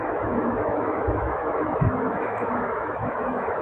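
Steady background hiss and hum with no speech, even and unchanging throughout.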